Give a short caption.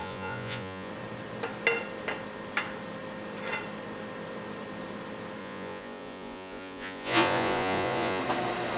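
A few sharp metal clinks of steel tubing being handled over a low steady hum.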